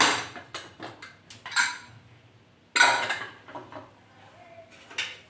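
Aluminium pressure cooker lid being unlocked, lifted off and set aside, with several metal clanks and clatters, the loudest about two and a half seconds in. Near the end a long spoon knocks in the pot of cooked toor dal.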